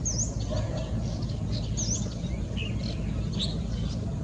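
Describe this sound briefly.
Birds chirping and calling in short notes and brief trills, scattered through the whole stretch, over a steady low background rumble.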